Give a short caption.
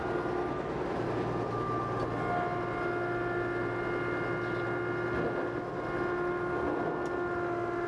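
Kubota B2650 tractor's three-cylinder diesel running steadily at about 2400 RPM, driving the front-mounted snowblower through deep snow. A steady whine sits over the engine's rumble.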